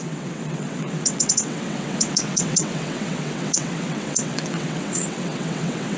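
European robin giving sharp, high 'tic' calls: a quick run of four about a second in, another run of four a second later, then two single ticks, with a short thin chirp near the end.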